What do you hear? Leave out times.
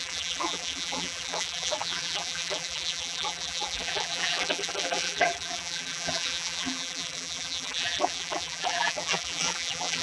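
A metal spatula scraping and clinking against an aluminium pot as onions and spices fry with a faint sizzle.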